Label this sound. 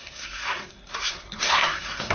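kitchen sink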